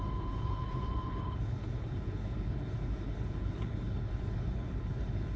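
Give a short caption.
Keys jingling and clicking at the ignition.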